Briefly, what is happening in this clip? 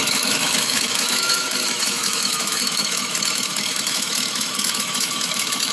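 Sailrite Ultrafeed LSZ-1 walking-foot sewing machine stitching through fabric at speed, a steady rapid mechanical chatter.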